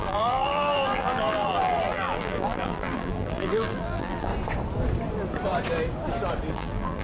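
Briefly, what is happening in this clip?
Sharp pocks of pickleball paddles hitting a plastic ball in a rally, with more pops from neighbouring courts throughout.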